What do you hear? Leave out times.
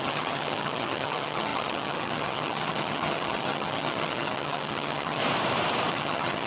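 Steady rain, an even hiss that holds unchanged with no thunder.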